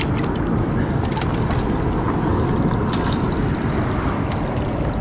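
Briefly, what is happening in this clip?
Steady rushing of water and wind on the microphone at the water's edge, with a few short sharp clicks while a small northern pike is lifted out of the shallows by hand.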